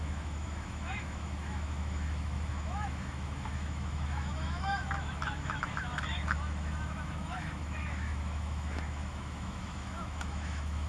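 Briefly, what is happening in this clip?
A steady low rumble with faint, distant voices of players calling out on the field every so often.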